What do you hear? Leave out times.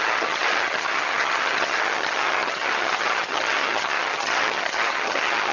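A large crowd applauding, a dense, steady clatter of many hands clapping at once that holds throughout.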